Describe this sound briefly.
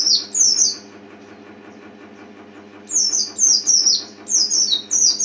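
Oriental white-eye singing.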